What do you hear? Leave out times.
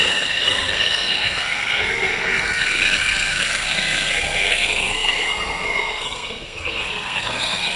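Handheld electric rotary polisher running with its buffing pad pressed against a car's painted body panel during a cut-and-polish. Its steady whirring motor rises and falls in loudness as the pad is pressed and moved.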